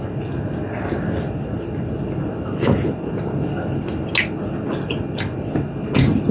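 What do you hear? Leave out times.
Close-up eating sounds from a person chewing and sucking braised pork (lechon paksiw) off the bone.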